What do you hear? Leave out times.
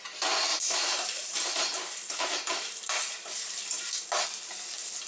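Whole dry spices (cumin, sesame, bay leaves, cardamom and others) being stirred in a stainless steel wok with a steel spoon: the spoon scrapes and clinks on the metal and the seeds rattle.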